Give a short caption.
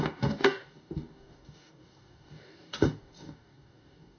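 Rice cooker lid being opened.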